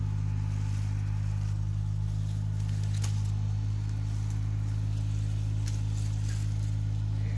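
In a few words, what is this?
engine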